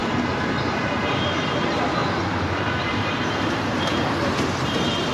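Steady low rumble of vehicle noise in a street, with faint high-pitched tones coming and going.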